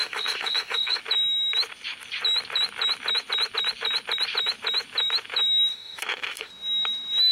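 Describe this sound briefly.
Audition AM transistor pocket radio squealing through its small speaker: a high steady whistle that hops up in pitch in quick little chirps, broken by dense scratchy crackling from the freshly sprayed volume control. A squeal like this is usually due to an open AVC filter capacitor turning the set into a feedback oscillator.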